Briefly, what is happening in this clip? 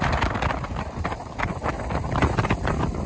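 Heavy wind buffeting the microphone aboard a small fibreglass boat running through choppy water, with many short knocks and slaps of the hull on the chop.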